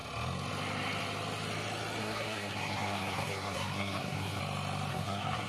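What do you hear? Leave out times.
Heavy diesel engine running.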